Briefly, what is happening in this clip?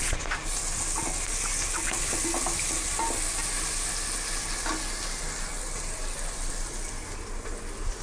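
Sliced onions sizzling in hot oil in an aluminium pressure cooker as they are fried for tempering, with scattered taps and scrapes of a wooden spatula stirring them against the pot.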